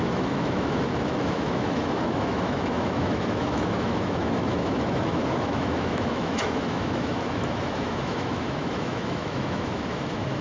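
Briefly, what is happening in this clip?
Steady outdoor background hiss with a handful of short, sharp clicks scattered through it.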